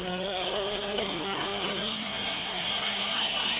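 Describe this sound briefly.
Peugeot 206 S16's 2.0-litre 16-valve four-cylinder engine, heard from inside the cabin while driven hard on a track.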